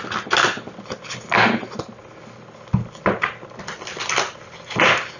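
Tarot cards being shuffled by hand: a string of short, sharp riffles and snaps with pauses between, the loudest about one and a half seconds in and again near the end.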